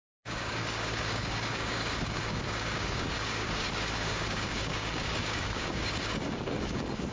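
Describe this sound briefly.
Car engine and road noise from inside a moving car.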